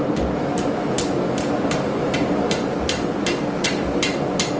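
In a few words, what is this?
hammer on anvil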